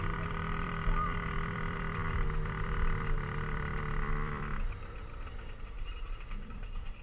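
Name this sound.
dirt bike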